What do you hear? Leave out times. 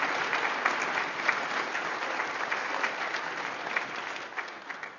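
Audience applauding.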